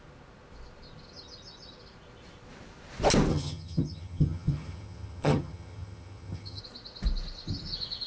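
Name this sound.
golf shot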